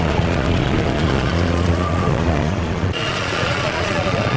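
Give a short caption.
Street traffic noise, with a steady low engine hum from nearby vehicles.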